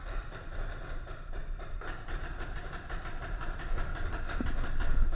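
Paintball markers firing in rapid strings of pops, growing louder over the last two seconds, with a couple of sharper cracks near the end.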